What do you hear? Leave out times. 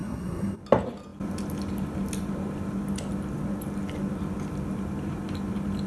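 Wooden chopsticks tapping and scraping against a glass bowl of oden as pieces are picked out, with faint chewing and a steady low hum underneath.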